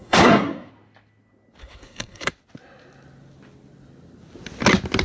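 A single rifle shot about a third of a second in, dying away over half a second. Two sharp clicks follow a couple of seconds later, then the bolt is worked near the end, a quick run of metallic clicks and rattles.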